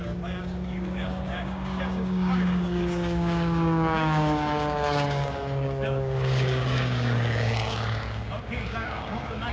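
Aerobatic propeller airplane's engine running overhead, its pitch falling steadily as it passes, loudest about three and a half seconds in.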